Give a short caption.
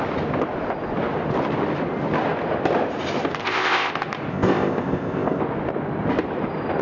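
Dense, continuous crackling and booming of many fireworks and firecrackers going off across the city.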